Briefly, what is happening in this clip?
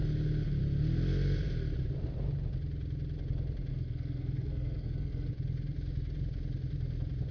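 Snowmobile engine running under way, its pitch rising and falling over and over as the throttle is opened and eased.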